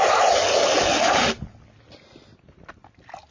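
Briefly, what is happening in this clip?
Garden hose spray nozzle spraying cold water onto greasy wool locks in a plastic colander: a steady hiss of water, rinsing the grease out of the fleece.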